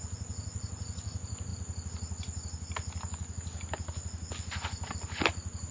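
Steady chirping of insects such as crickets over a low, fast throb, with scattered small clicks and crackles from hands snapping fresh chili peppers into a wooden bowl and handling a small plastic container, the sharpest click about two-thirds of the way through.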